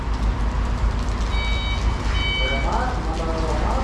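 Steady rain falling on the yard and vehicles, with a reversing truck's back-up alarm beeping twice near the middle over a low engine hum.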